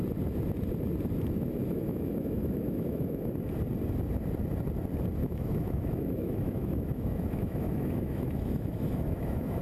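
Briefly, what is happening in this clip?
Steady low rush of wind buffeting the camera microphone, together with longboard wheels rolling over asphalt at high speed.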